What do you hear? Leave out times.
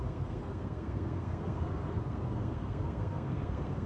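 Steady outdoor background noise: an even rush with a low hum underneath and no distinct events.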